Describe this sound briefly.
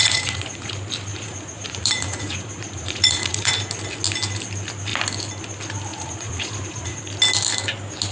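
Small beads clinking against a glass bowl and against each other as they are scooped and pressed together with slime by hand, in irregular clicks, some with a brief glassy ring. A steady low hum runs underneath.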